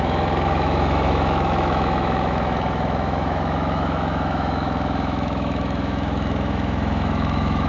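Cummins Onan P4500i inverter generator running steadily in eco mode with no load, a new engine on its first start, nice and quiet.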